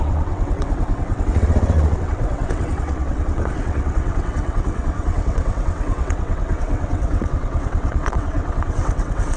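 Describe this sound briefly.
Motorcycle engine running as the bike rides slowly down a lane and pulls up.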